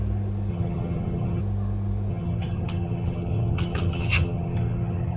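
A few light clicks from a red plastic plate of baked cheese crackers being handled, starting about halfway through, the last one the loudest. A steady low hum runs underneath.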